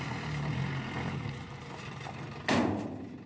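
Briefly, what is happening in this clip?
Engine of a pickup dump truck idling with a steady, pulsing low hum while its dump bed is tipped.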